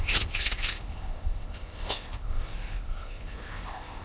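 Stone-tipped wooden drill grinding into a soft argillite stone pendant, with quick rasping strokes, several a second, that stop about a second in; a couple of single scrapes follow.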